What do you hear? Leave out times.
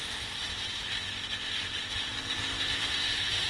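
Trail motorcycle engine running while riding off-road, its pitch rising and falling repeatedly with the throttle and gear changes.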